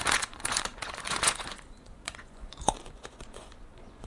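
Plastic snack bag crinkling as a hand reaches in, then the crunch and chewing of a crunchy chocolate-coated Jetz snack, with a few sharper crunches after about two seconds.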